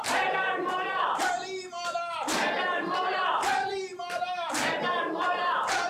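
A group of men chanting a mourning chant loudly in unison, with a sharp slap about once a second in time with it: hands beating on chests (matam).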